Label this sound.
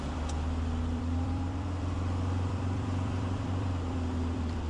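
car engine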